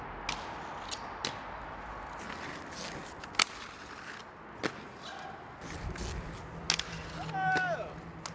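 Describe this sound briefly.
Inline skate wheels rolling on concrete, with a string of sharp clacks from the skates striking concrete, over a steady rumble of overpass traffic.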